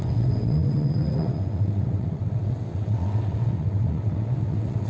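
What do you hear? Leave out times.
Moscow tram heard from inside its cabin while running along the track.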